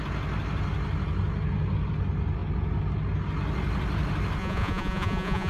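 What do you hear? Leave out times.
Diesel engine of an International 4700-series tow truck running steadily while the hydraulic wheel lift raises a truck.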